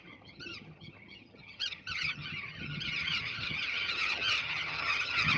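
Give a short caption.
A nesting colony of elegant terns calling, many birds at once in a dense chorus.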